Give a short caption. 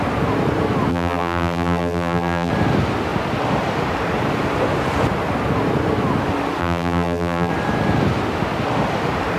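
Steady rushing wind and surf noise on an open coastal flat.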